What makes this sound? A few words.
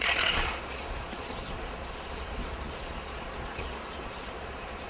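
outdoor ambience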